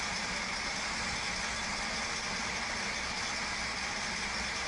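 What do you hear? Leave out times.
Detroit Diesel Series 60 inline-six diesel idling steadily at about 600 rpm with no load on the dynamometer.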